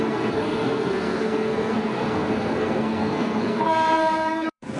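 Indian Railways electric locomotive passing close along the platform with a steady rumble and hum. About four seconds in, a horn sounds for nearly a second. The sound then drops out completely for a split second before the rumble resumes.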